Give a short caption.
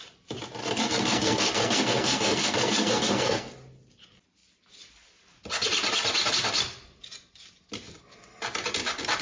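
3D-printed plastic shell parts rubbed back and forth on a flat sheet of sandpaper, a rough scratchy stroking in about four bouts with short pauses between, the last bout quieter. The edges are being sanded flat so the printed parts fit together.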